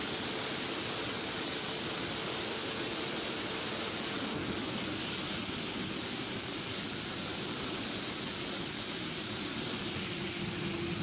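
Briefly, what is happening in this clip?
Wind rushing over the rider and camera at highway speed, with the 2011 Yamaha R6's inline-four engine running at a steady cruise underneath.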